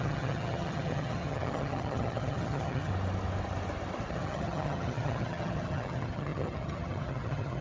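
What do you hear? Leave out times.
Kubota DC70 rice combine harvester's diesel engine and threshing gear running as it cuts flattened rice.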